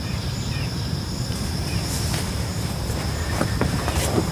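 Outdoor background noise with insects trilling in one steady high pitch, and a few light clicks near the end.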